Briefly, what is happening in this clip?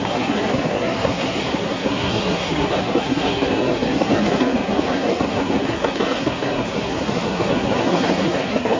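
Empty covered hopper cars of a freight train rolling past close by: a steady, loud rumble of steel wheels on rail, with faint clicks repeating in an even rhythm as the wheels cross the rail joints.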